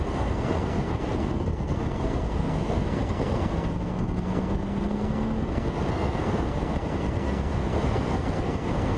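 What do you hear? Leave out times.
Porsche 981 Cayman S flat-six engine being driven hard through an autocross course, its note climbing in pitch again and again as it accelerates between cones and dropping away when the driver lifts or brakes. A constant rush of wind and road noise on the outside-mounted camera's microphone runs under the engine.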